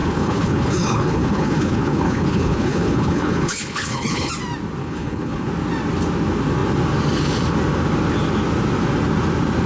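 Squeaky dog toy squeaking as French Bulldog puppies chew and tug on it: one short squeak about half a second in and a louder run of squeaks about three and a half seconds in, over a steady background hum.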